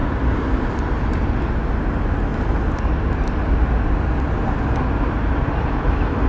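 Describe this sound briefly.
City street ambience: a steady rumble of passing traffic.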